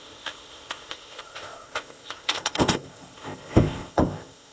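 Handling knocks and clicks at a wooden smokehouse: a quick run of sharp clicks about halfway through, then two heavier knocks.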